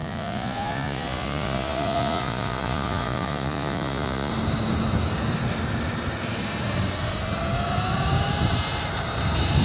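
Riding noise from an electric ride-on vehicle in traffic: a steady low rush of road and wind noise, with a thin motor whine that rises in pitch twice as the vehicle speeds up.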